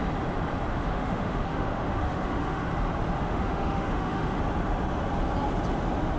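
Steady rushing road and running noise of a moving vehicle, even throughout with no distinct events.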